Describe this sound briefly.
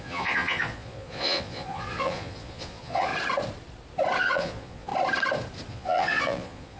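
Male wild turkey calling over and over.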